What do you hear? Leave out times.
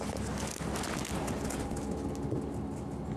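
A dog panting close to the microphone.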